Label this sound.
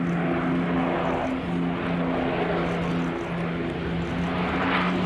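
propeller aircraft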